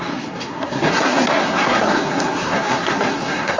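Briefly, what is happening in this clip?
Skateboard wheels rolling over rough asphalt.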